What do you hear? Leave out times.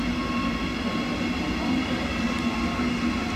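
Electric regional train of red double-deck coaches rolling slowly past, with a steady rumble and a steady hum and whine from its running gear.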